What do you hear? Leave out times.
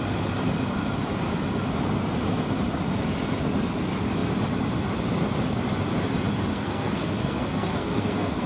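Freight train rolling past: a steady, even noise of wagon wheels running on the rails.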